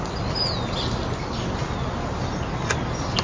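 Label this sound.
bird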